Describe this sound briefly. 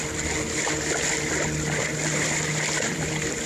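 The RL28 yacht running under motor: a steady engine hum under the rush and splash of water along the hull.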